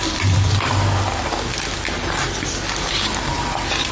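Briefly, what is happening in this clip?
A spatula stirring chocolate chips through a thick chocolate cream in a bowl, making scattered light clicks and scrapes against the bowl.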